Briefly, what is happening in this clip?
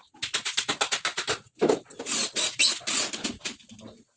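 Cordless drill driving screws into a cabinet panel.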